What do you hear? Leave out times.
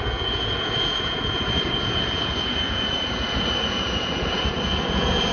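Boeing B-52 Stratofortress's eight jet engines in a low flyover. A steady high-pitched whine rides over a broad rumble, and the sound grows louder throughout.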